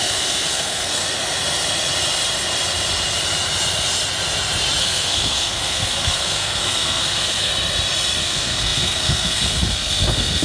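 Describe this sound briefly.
Airbus EC135 T2+ helicopter's twin turboshaft engines and rotor running on the ground, a steady high turbine whine over a loud rushing noise.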